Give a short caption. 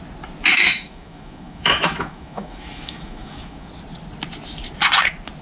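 Loose glitter and makeup powder shaken out of small plastic jars into a glass baking dish: several short bursts of light clicking and pattering.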